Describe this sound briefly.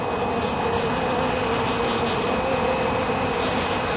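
Honeybees buzzing around a spill of honey where hungry foragers are feeding: a steady, continuous hum of wingbeats.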